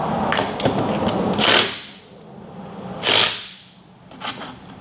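Cordless drill driving a bolt through a climbing-wall volume: it runs steadily for about the first two seconds, then gives two short bursts, with a few sharp clicks.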